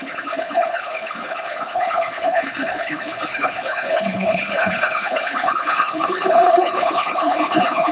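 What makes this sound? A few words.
belt sander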